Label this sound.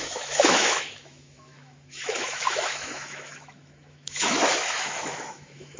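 waves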